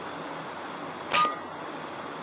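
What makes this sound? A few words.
air rifle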